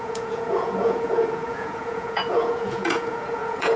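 A few light clinks of a metal spoon against a small glass jar as it scoops, over a steady background hum.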